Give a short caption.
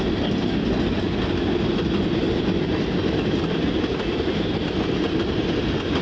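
Cars of a CSX mixed freight train, empty centerbeam flatcars and boxcars among them, rolling past: a steady, unbroken noise of steel wheels running over the rails, with no engine or horn heard.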